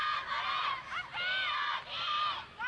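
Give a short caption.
High-pitched girls' voices shouting and yelling, several at once, in two loud spells.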